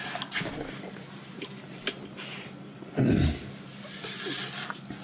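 Small plastic action-figure parts being handled, with faint scattered clicks and rustling. A brief louder noise comes about three seconds in.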